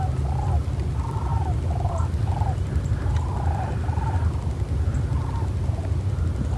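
Sandhill cranes calling from a large flock high overhead: many repeated, overlapping rattling calls, heard at a distance, over a steady low rumble.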